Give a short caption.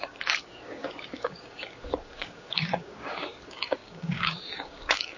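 A person chewing meat and rice close to the microphone, with frequent short, sharp mouth clicks.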